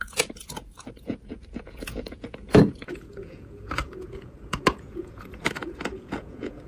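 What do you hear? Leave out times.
A person biting and chewing lumps of chalk, with many sharp crunches and cracks over softer chewing.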